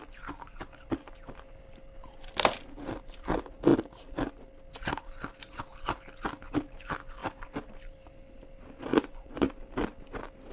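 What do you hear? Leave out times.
Crunching and chewing of mouthfuls of shaved frost ice: a dense, irregular run of crisp crunches.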